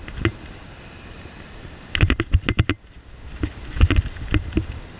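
Sharp irregular rattling clicks of a bicycle and its mounted GoPro jolting over bumps in the road surface, in two quick clusters about two and four seconds in, over a low steady rush of riding noise.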